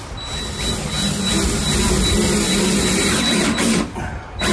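Cordless drill running for about four seconds, driving a screw part of the way in through the bulky part of the vinyl lattice, then stopping. A few sharp knocks follow near the end.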